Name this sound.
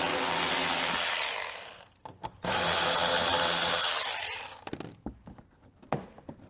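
power drill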